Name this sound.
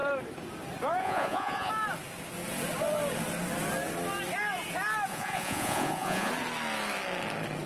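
car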